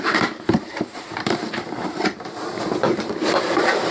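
Cardboard game box being opened by hand: the outer sleeve scraping and sliding off the inner box, with rustling and a few light knocks of cardboard.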